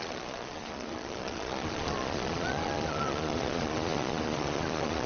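Shallow surf washing up and back over a sandy beach at the water's edge, a steady rush that swells louder about two seconds in.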